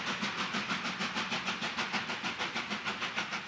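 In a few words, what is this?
steam train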